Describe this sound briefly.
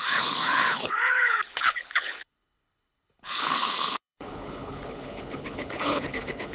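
A high voice making a run of long, drawn-out wailing cries, each held on one pitch and some bending, with short breaks between them.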